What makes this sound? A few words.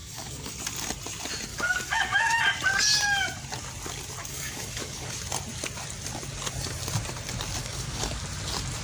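rooster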